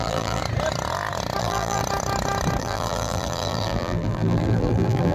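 Motorcycle engine running steadily while riding uphill. About four seconds in, the steady tone gives way to a louder, choppy low rumble.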